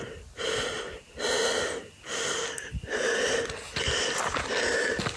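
A hiker's heavy breathing, panting in and out about once a second from the exertion of a steep uphill climb. A few footfalls on the dirt trail come in the second half.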